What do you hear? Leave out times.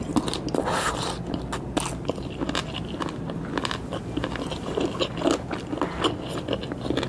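Close-miked eating of fried chicken and green papaya salad: repeated bites and chewing, with frequent short crisp crunches scattered irregularly throughout.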